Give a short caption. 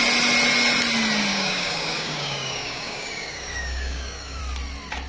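Aeolus Cyclone TD-901T pet grooming blower running with a steady motor whine and rush of air.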